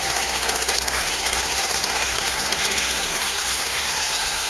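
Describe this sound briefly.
A 1969 Volkswagen Type 3 Squareback's air-cooled flat-four engine, fitted with dual carburettors, idling steadily.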